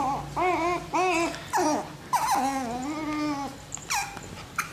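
Husky puppy giving a series of whining calls during rough play, each bending up and down in pitch, with one longer held call in the middle and a short falling call about four seconds in.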